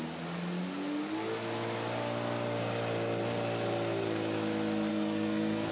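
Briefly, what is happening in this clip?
Car engine revving up under load.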